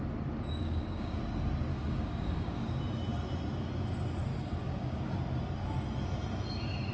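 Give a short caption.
Steady low rumble of distant city noise, with faint thin high squeals now and then.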